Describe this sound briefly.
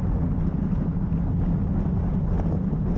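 Steady low rumble of wind buffeting an action camera's microphone as a road bike descends at speed.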